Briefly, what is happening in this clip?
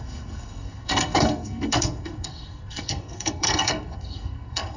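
Scattered knocks and clatters of hands-on cooking work, in bunches with quiet stretches between: firewood handled at a metal fire box, and a knife and metal bowls on a wooden table. Birds chirp faintly.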